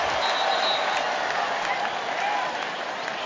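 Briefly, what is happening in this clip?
Stadium crowd noise, a steady haze of many voices with faint scattered calls, slowly dying down.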